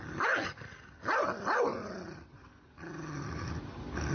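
Rottweiler giving three short woofs, about half a second, one and one and a half seconds in, then a low drawn-out growl near the end, vocalising in play.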